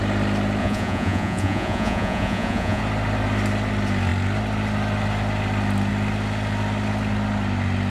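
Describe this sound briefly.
Engine of a Kranman Bison 8000 six-wheel-drive mini forwarder running steadily as the machine drives, its pitch dipping and shifting briefly a few times.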